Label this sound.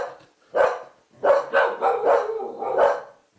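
dog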